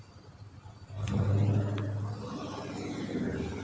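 A car's engine running close by, rising about a second in and then slowly fading, as a car moves through a parking lot.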